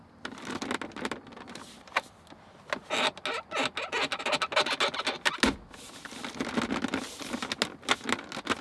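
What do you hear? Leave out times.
Squeaky interior plastic of a 2007 Volvo XC70's centre armrest creaking, clicking and scraping as it is pressed and its lid is lifted.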